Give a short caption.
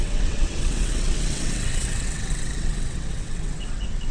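Steady road noise from a ride through town traffic: low wind rumble on the microphone over engine and tyre noise.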